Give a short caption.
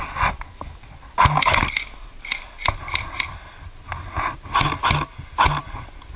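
Bursts of airsoft gunfire, rapid clicking strings, mixed with rustling and knocks from pushing through tall grass and with shouted voices.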